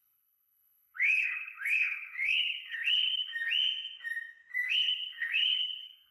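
Male cockatiel whistling at its reflection in a mirror: a rapid run of loud whistled notes, about two a second, each swooping up and holding, starting about a second in. The owner takes it for the bird courting what it thinks is another cockatiel.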